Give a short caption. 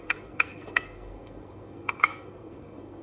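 Chopped green bell pepper pieces dropped by hand into a stainless-steel mixer-grinder jar, each landing with a short metallic tap that rings briefly. There are about a dozen taps at uneven intervals, some in quick pairs.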